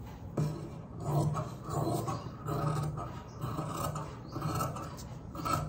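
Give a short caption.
Large scissors snipping through fabric in irregular, rasping cuts along a stitched neckline, with fabric rustling as it is handled. This is the trimming of excess fabric around newly sewn piping.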